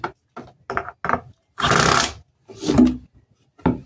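Cordless drill driving a screw through a plastic bucket wall into a wooden leg, in several short bursts; the longest and loudest comes about two seconds in.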